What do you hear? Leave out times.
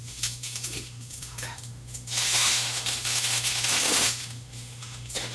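Mylar foil letter balloon crinkling and rustling as it is blown up through a straw and handled, in two long stretches.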